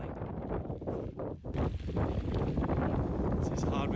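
Strong wind buffeting the microphone while riding a bicycle, a dense low rumble with a brief lull about one and a half seconds in.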